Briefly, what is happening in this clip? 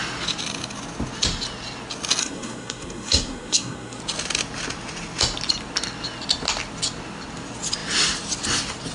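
A whittling knife shaving a small block of wood by hand: irregular sharp clicks and snaps as the blade slices off chips.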